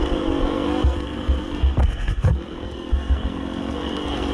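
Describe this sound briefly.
Dirt bike engine revving up and falling back over and over as the bike is ridden hard around a motocross track, with heavy wind rumble on the helmet-camera microphone.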